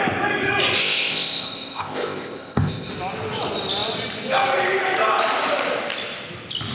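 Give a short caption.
Basketball game in a gym: a ball bouncing on the hardwood court among people's voices, all echoing in a large hall.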